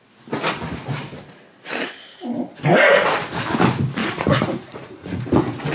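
Whippet barking in excited play, a run of irregular barks and noises, the loudest about three seconds in.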